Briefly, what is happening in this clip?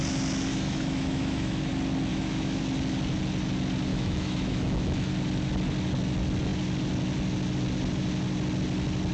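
Inboard engine of a wake-surf boat running steadily at surfing speed, with water rushing in the churning wake behind the stern.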